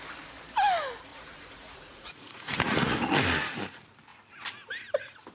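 Fountain water splashing, with a woman's short shriek falling in pitch about half a second in. Then a loud burst of noise, followed by short bursts of giggling.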